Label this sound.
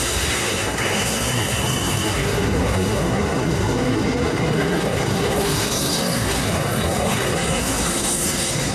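freight train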